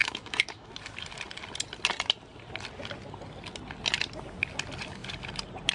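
Green mussel shells clattering as handfuls are scooped from a woven basket and dropped into a pot of curry broth: a run of irregular clicks and clacks.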